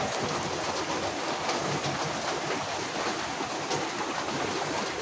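Steady hiss of falling rain, with a few faint scattered ticks of drops.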